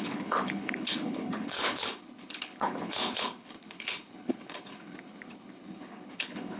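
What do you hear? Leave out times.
Pneumatic brad nailer firing nails into pine bench slats: sharp, irregular shots, some in quick pairs, over a low steady hum.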